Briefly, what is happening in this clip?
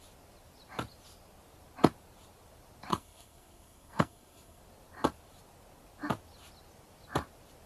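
Shoulder-tapping massage (kata-tataki).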